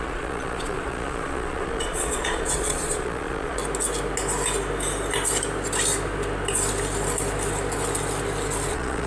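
Spiced turmeric water boiling in a small steel pot, with scattered sharp ticks and clicks of bubbles against the metal over a steady low hum, as the liquid is boiled down.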